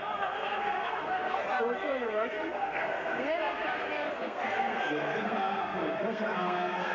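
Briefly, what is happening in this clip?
Overlapping, indistinct voices of people talking in a large arena hall, a steady murmur of chatter with no single clear speaker.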